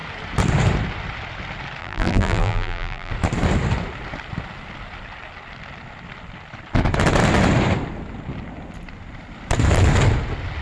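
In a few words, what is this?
fireworks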